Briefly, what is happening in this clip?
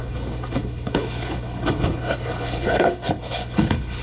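A cardboard box being handled as its top slides up and off: scattered taps, scrapes and rubs of cardboard and hands.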